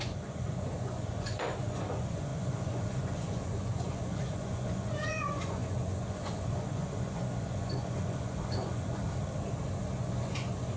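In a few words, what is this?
cat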